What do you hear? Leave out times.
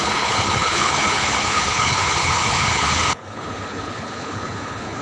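Steady indoor ambience with a whirring hum, and a few soft footstep knocks on the stone stairs.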